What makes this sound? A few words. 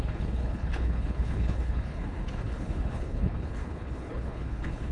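traffic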